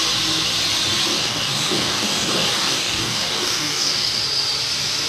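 Steady hissing background noise, with faint low tones underneath.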